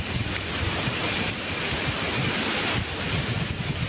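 Wind rushing through rainforest canopy, a steady hiss of rustling leaves, with wind buffeting the microphone as a fluttering low rumble.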